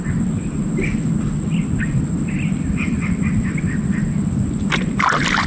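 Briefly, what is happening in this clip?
Small birds chirping now and then over a quiet swamp, with a steady thin high-pitched whine underneath.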